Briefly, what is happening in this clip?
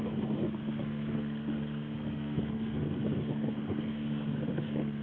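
Boat engine running steadily, a low even drone.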